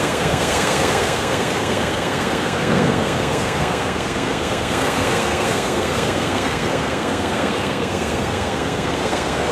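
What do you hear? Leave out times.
Steady rush of wind and water: waves washing against the shore, with wind buffeting the microphone.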